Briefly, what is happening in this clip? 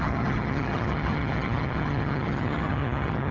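Passing commuter train moving away after running through the station.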